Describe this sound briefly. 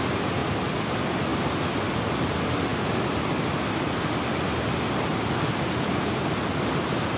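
Ryuzu Falls, a cascade waterfall, pouring into its plunge pool: a steady, dense rush of falling water with no change.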